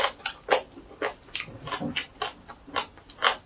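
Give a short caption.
Close-up chewing of crunchy pork cartilage fried rice.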